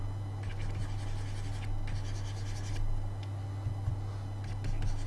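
Stylus of a drawing tablet scratching across its surface in short sketching strokes, then a few light taps in the second half, over a steady low hum.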